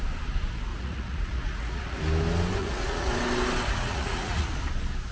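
A motor vehicle passing on a wet road: tyre hiss on the wet surface swells, peaks about three and a half seconds in and fades, while its engine note rises slightly as it accelerates past. A low rumble of traffic runs underneath.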